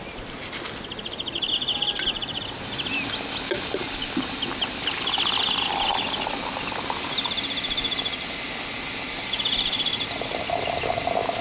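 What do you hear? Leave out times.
Small birds singing in short high trills again and again, over a few sharp clicks and knocks of glass and wooden tableware being handled.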